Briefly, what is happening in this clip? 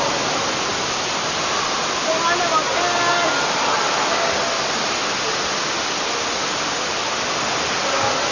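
Steady rushing of a large indoor waterfall, the Cloud Forest conservatory's cascade, with indistinct visitors' voices underneath.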